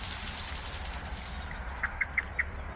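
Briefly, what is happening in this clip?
Common blackbird singing.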